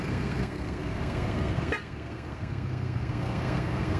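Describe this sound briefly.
City road traffic heard from a moving vehicle: a steady engine drone with road and wind noise, and a few short car horn toots.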